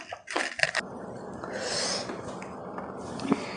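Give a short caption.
Crisp pani puri (gol gappa) shells crunching and being chewed with a wet mouth, in many short sharp crackles.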